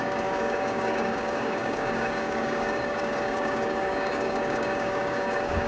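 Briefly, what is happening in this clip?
South Bend metal lathe running with a steady mechanical hum and whine while a 5/16-inch twist drill, fed from the tailstock, bores into the spinning stock.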